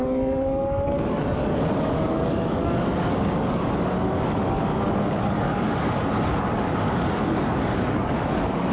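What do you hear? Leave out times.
A Yamaha motorcycle's engine running at road speed.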